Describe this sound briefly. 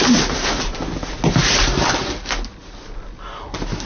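A large cardboard shipping box being handled and lifted, with scraping rustles and a few dull knocks.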